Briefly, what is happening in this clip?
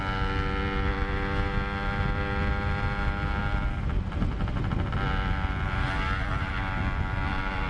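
Yamaha RX-King two-stroke single-cylinder engine running at a steady cruising note while riding, with wind rumble on the microphone.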